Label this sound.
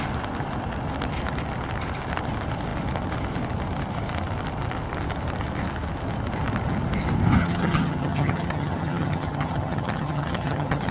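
jet airliner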